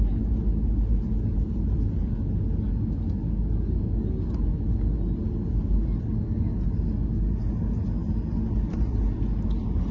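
Steady low rumble heard inside the cabin of a Boeing 737-800 taxiing: its CFM56 engines at idle thrust and the airframe rolling along the taxiway.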